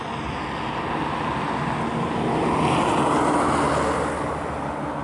Soundscapes > Urban
What: Car passing by sound Where: in Hervanta, Tampere on a cloudy day Recording device: samsung s24 ultra Purpose: School project